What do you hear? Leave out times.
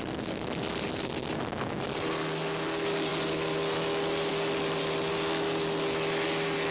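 Fishing boat under way at cruising speed.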